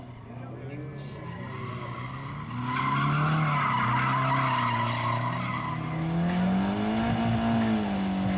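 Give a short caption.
Drift cars' engines revving hard while the rear tyres squeal and slide.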